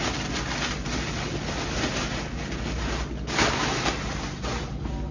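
Tissue paper and a cloth dust bag rustling and crinkling as a handbag is unwrapped by hand, with a louder rustle about three and a half seconds in.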